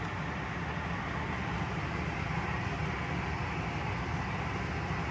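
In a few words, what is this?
shrink tunnel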